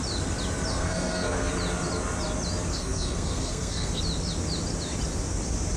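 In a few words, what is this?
crow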